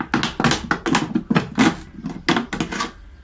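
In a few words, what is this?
plastic bottle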